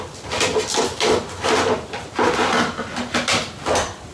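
Plastic embossing folders clacking and rustling as they are flicked through by hand, a string of light irregular knocks.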